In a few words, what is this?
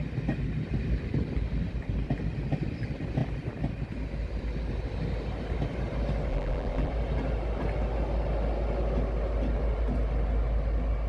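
train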